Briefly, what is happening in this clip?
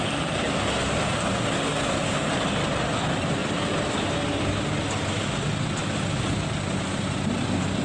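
Diesel engines of Mitsubishi Canter dump trucks running steadily.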